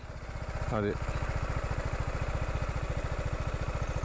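Single-cylinder engine of a TVS Apache RR 310 motorcycle running at low revs with a steady, even beat as the bike rolls slowly.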